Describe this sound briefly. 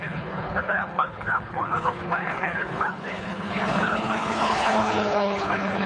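Peugeot 206 GTi race cars' four-cylinder engines running hard as a pack of cars comes through a corner and past. Several engine notes overlap, rising and falling in pitch over and over as the cars lift, brake and accelerate.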